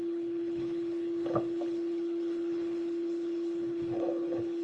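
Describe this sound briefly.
A steady, single-pitched hum sounds throughout, the loudest thing present. Over it come a few faint knocks and clicks as a hand arbor press is worked to seat a brushless motor's shaft and the motor is handled.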